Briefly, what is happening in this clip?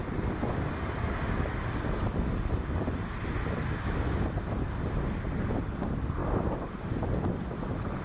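Wind buffeting the microphone over a steady rush of water, from small sailing boats racing in a strong breeze.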